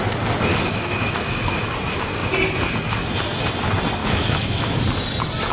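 Horse-drawn carriage rolling along a street: a steady rattle and clatter of the carriage and the horse's hooves, with thin high squeals now and then, over traffic noise.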